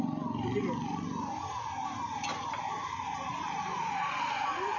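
A siren sounding a quick falling yelp, repeated about three times a second, amid street traffic. An engine's low running fades away during the first second or so.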